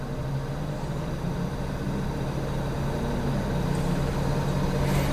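A vehicle engine's steady low hum, growing slowly louder.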